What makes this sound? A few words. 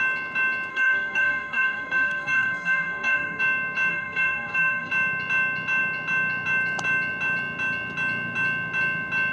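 crossing bell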